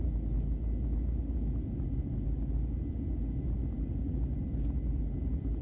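Airbus A321neo's jet engines heard from inside the cabin in flight: a loud, steady low rumble with a faint high whine, cutting off suddenly near the end.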